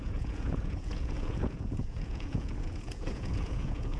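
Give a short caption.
Wind buffeting the camera's microphone and mountain-bike tyres rumbling over a rough dirt trail at speed, with the bike rattling and knocking over bumps.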